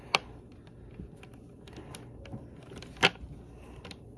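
Hand handling things right at the microphone: faint scattered ticks and rubbing, with two sharp knocks, one about a third of a second in and one about three seconds in.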